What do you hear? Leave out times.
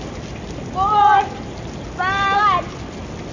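Steady rain-like hiss of a sprinkler's water jet spraying onto the girls and the pavement.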